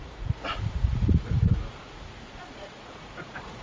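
Gusts of wind buffeting the camera microphone, a few uneven low rumbles in the first half, then a low background.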